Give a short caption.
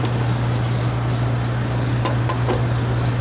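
Steady low hum over a noisy outdoor background, with faint high chirps and a few light clicks.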